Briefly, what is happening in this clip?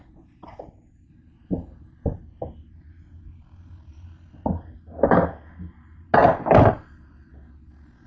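Handling noises on a kitchen counter: a string of short knocks and thunks.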